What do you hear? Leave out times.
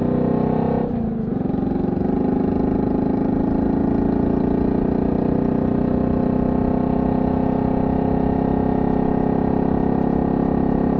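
Honda C70's single-cylinder four-stroke engine running through a banana-type aftermarket exhaust, held at a steady speed.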